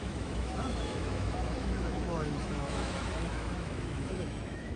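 Indistinct background voices over a steady low rumble of traffic-like ambience, easing slightly toward the end.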